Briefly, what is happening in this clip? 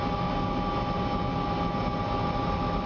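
Bell 206 JetRanger helicopter running on the ground with its rotors turning. Its Allison 250 turbine gives a steady high whine over a dense, even rumble from the engine and rotors.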